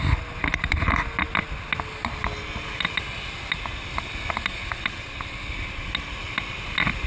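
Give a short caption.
Wind noise on the microphone of a camera mounted on a moving motorcycle: a steady rush broken by frequent sharp buffeting pops.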